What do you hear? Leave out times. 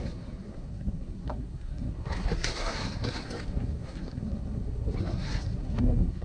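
Wind rumbling on the microphone, with three bursts of water splashing as a speckled sea trout is dipped into the water beside a kayak on a lip grip.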